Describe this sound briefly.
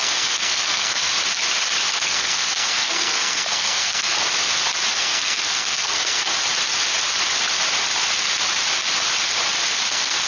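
Steady rain falling: an even hiss with a few louder single drops ticking out of it.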